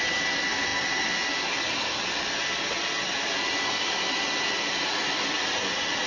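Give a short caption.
Ionic handheld hair dryer running, blowing a strong stream of air: a loud, steady rush of air with a faint steady high whine.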